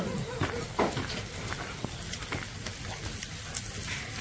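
Young Pungsan dogs: a bark cuts off right at the start, then only faint scattered clicks and light patter, with one sharper click about a second in.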